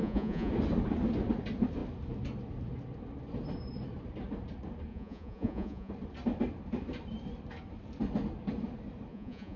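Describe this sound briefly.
Running sound inside a JR East 209 series 2100-subseries electric commuter car.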